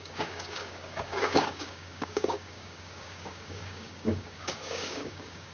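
Handling noise from a book and paper being moved: a run of soft knocks and paper rustles over the first two and a half seconds, then another knock and rustle about four to five seconds in.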